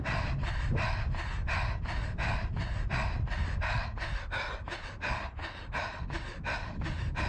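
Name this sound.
breathing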